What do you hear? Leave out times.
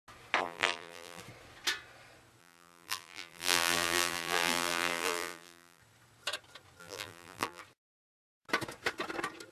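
Light metal clinks and clicks of a screwdriver working screws out of an RV furnace's sheet-metal blower housing.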